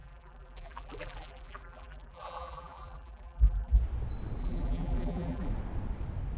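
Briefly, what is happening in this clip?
River water splashing and sloshing at the surface as a hooked brown trout is worked toward a landing net.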